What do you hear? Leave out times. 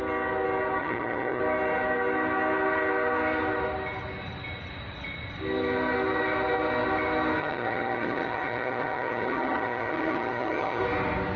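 Air horn on the lead locomotive of a CSX freight train, a GE ES44DC, sounding four long blasts, the last two nearly run together. After the horn stops, the locomotives and cars go by with a steady rolling noise.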